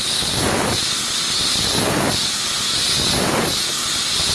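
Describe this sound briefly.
CNC milling machine slotting an aluminium part with its spindle locked.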